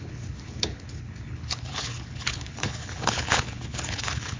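Paper banknotes and a frosted plastic zip envelope being handled: bills slid out and leafed through, making soft, irregular rustles and crinkles with a few sharper clicks.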